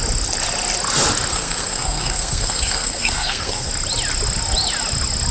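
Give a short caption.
Outdoor wildlife ambience.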